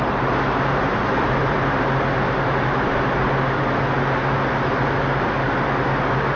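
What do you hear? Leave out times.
Steady rushing noise with a low, even hum beneath it: the running engines of the ship doing the filming, mixed with wind and sea.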